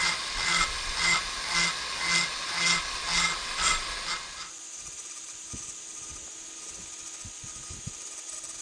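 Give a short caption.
High-speed rotary tool smoothing the inside of the aluminium intake port of a Yamaha TMAX 500 cylinder head, pocket porting the bowl below the valve seat.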